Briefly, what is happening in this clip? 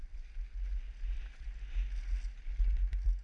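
Downhill mountain bike descending a dirt forest trail at speed, heard from a helmet camera: heavy wind rumble on the microphone and tyre noise on dirt, with frequent sharp clacks and rattles as the bike hits roots and stones.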